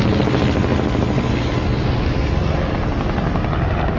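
Two military helicopters flying past, with a steady, rapid chop from their rotor blades.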